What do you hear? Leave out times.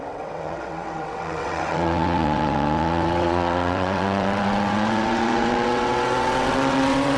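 Ferrari 599 GTB's naturally aspirated V12, on its factory exhaust, running on a chassis dyno: first a series of rev rises, each cut short by a quick dip.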